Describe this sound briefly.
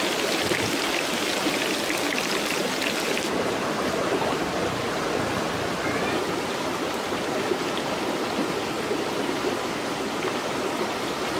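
Fish balls frying in a wok of hot oil.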